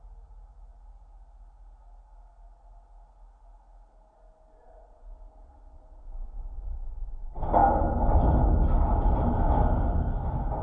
The Masterpiece, Bentonville, Arkansas, USA - The Masterpiece
Geophone recording from the underside of The Masterpiece, a ridable work of art, that has been incorporated into a mountain bike trail in the Slaughter Pen network of trails. Bikes catch big air on this metal structure and then land hard.
Benton County, Arkansas, United States, 7 October 2021